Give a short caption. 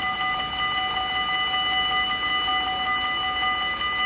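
Dutch level-crossing warning bells ringing steadily while the red lights flash, signalling that a train is coming and the barriers are about to close.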